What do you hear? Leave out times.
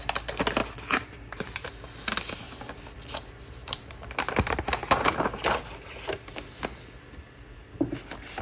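Thin protective plastic film being peeled and pulled off a laptop's aluminium body, crackling and rustling with sharp little clicks.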